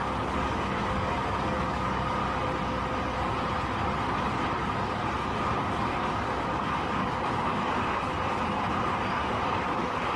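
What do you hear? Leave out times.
Running sound inside a JR East E531 series electric train's motor car at line speed: steady wheel-on-rail rumble under a few steady motor tones.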